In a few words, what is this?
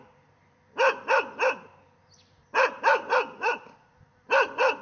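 dog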